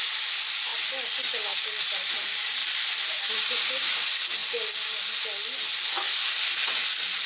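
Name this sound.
frying food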